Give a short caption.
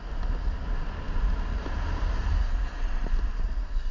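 Wind buffeting the microphone while riding down a ski slope, with a steady rushing hiss of sliding on snow. A few sharp knocks cut through.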